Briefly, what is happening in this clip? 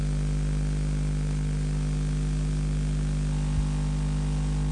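Steady electrical mains hum with faint hiss in the audio of an old VHS recording of a TV broadcast.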